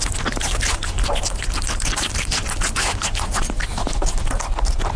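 Rabbit chewing watermelon taken from a fork: a quick, uneven run of small wet crunches.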